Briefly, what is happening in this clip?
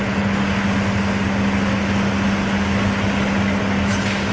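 Long-reach demolition excavator's diesel engine running steadily with a constant low tone, while its grab breaks up a brick wall: cracking and clattering of masonry and falling debris.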